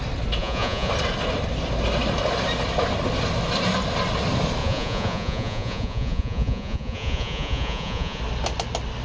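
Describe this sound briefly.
Hydraulic excavator's diesel engine running steadily under load as its bucket pulls scrap metal off a trailer.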